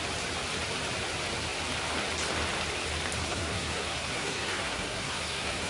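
Steady rain falling, an even hiss with a few faint drip-like ticks.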